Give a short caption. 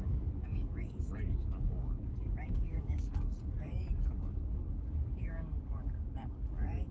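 Road and engine noise inside a moving car's cabin: a steady low rumble.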